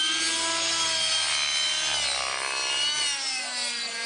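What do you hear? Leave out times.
Radio-controlled model helicopter's engine and rotor whining in aerobatic flight, the pitch rising and falling again and again as the power and head speed change through the manoeuvres.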